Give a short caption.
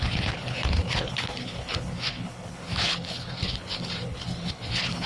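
Short, irregular crinkles, rustles and taps close to the microphone, from hands handling chocolate and its wrapper while eating.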